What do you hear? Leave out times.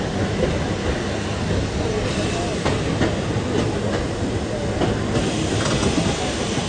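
Vintage electric tram running along its track, with a steady low hum from the motors and occasional sharp clicks as the wheels pass over rail joints.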